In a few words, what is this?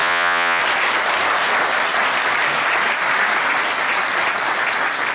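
audience applause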